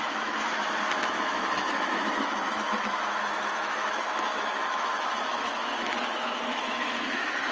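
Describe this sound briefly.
Model train running steadily along the track, its small electric motor and gears whirring and wheels rolling on the rails, heard from aboard the train.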